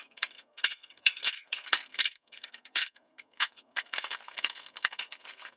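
A cordless drill backing screws out of an electric space heater's sheet-metal case: a faint motor whine under many irregular light metallic clicks and rattles.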